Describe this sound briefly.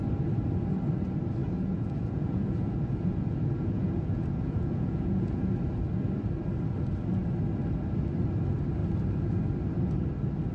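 Jet airliner's engines at takeoff power heard from inside the cabin: a steady, loud noise with several steady whining tones above it, as the plane rolls down the runway and lifts off.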